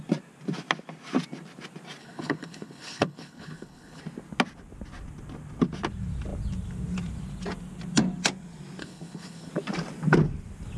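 Plastic wheel-well fender liner of a 2019 Jeep Cherokee Trailhawk being pushed back into place: a run of sharp clicks and snaps. From about halfway a low rumble of camera handling and wind noise builds, with a few more loud clicks.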